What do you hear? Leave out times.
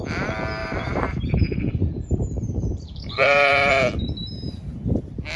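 Zwartbles ewes and lambs bleating again and again, several calls loud and close, with small bird chirps of the dawn chorus behind.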